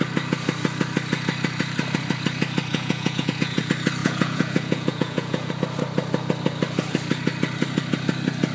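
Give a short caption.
A small engine idling steadily.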